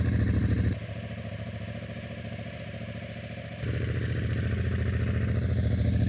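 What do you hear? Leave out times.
Yamaha MT-07's parallel-twin engine cold-starting and idling through an Arrow Works exhaust on decat racing headers with the dB killer fitted, with the engine fully cold.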